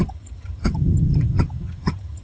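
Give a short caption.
Scattered light clicks from working a computer, irregularly spaced.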